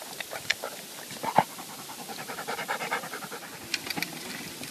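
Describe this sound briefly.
German Shorthaired Pointer panting faintly after running, with a few small clicks in between.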